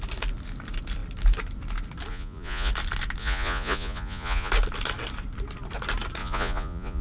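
Foil trading-card pack wrapper being torn open and crinkled by hand. It makes a dense run of crackles that thins out near the end.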